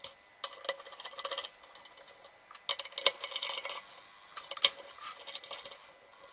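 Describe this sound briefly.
Screwdriver unscrewing small screws from a metal bracket plate: irregular small metallic clicks and ticks.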